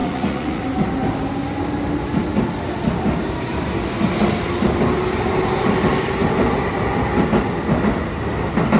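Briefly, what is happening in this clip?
Keihan electric commuter train pulling out of the station: the motor whine rises in pitch as it gathers speed while the wheels clack over the rail joints, quicker and quicker.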